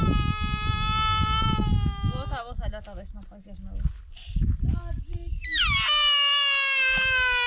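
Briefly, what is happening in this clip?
A small child crying.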